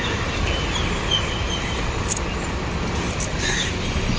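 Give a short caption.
Outdoor ambience while walking.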